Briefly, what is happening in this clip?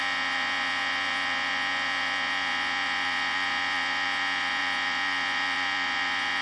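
Electric hair clippers running continuously at a steady, unchanging pitch.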